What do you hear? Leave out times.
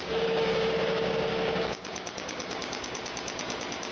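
Kent KF9 hydraulic hammer on a compact track loader, its chisel pounding into gravel and dirt with rapid, steady blows.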